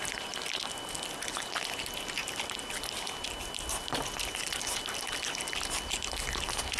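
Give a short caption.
Two cats eating cooked carp off a plastic plate close to the microphone: irregular wet chewing, licking and smacking clicks.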